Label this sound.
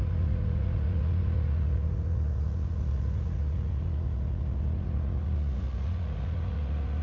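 vehicle engine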